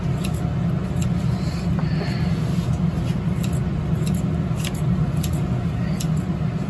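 Kitchen scissors snipping soft fish cake held in metal tongs: scattered light clicks and snips at irregular intervals, over a steady low rumble of background noise.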